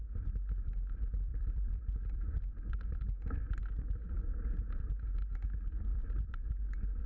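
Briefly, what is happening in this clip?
Mountain bike rolling over a rough, overgrown dirt track: a steady low rumble with constant rattling and clicking as the bike and its mounted camera shake over the bumps, and grass brushing past.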